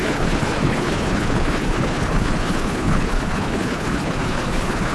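Steady rushing of hot-spring water, an even noise without any distinct pitch.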